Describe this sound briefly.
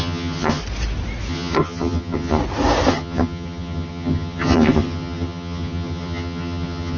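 A paddle knocking and rubbing against the side of a small wooden boat as it is paddled, about six irregular knocks, over a low steady rumble.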